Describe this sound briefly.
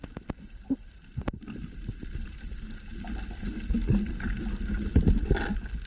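Underwater sound on a reef: irregular clicks and crackles over a low rumble of moving water.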